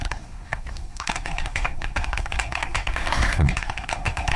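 Fast typing on a Drunkdeer M75 magnetic-switch keyboard: a dense run of key clacks, sparse for about the first second and then continuous.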